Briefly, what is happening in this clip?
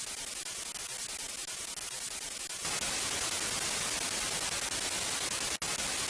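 Spirit box app sweeping through FM radio frequencies.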